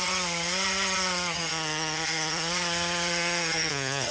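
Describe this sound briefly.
Two-stroke chainsaw revved up and held at full throttle, cutting wood, its pitch dipping briefly several times.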